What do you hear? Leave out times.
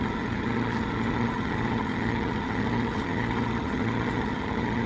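A steady electrical hum made of several fixed tones.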